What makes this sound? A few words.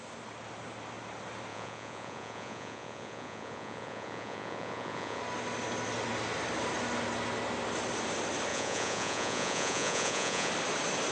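freight train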